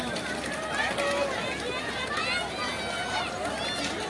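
Several high-pitched children's voices calling and chattering over one another, over a steady hubbub of background noise.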